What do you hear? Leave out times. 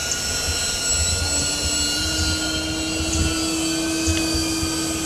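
DJI Avata's electric motors and propellers whining steadily, with several tones shifting pitch independently as the drone changes throttle.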